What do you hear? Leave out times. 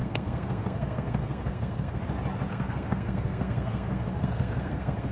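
A vehicle engine running steadily in a low hum under a rushing outdoor hiss.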